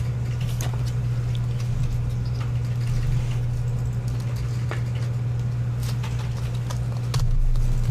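Light clicks and rustles of trading cards in plastic sleeves being handled and stacked, over a steady low hum. A louder low thump comes near the end.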